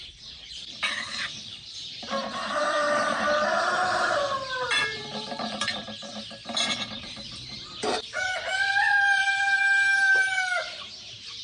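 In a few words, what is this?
rooster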